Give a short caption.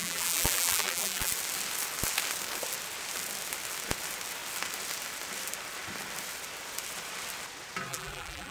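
Chicken gizzards frying in hot oil in a large black pan.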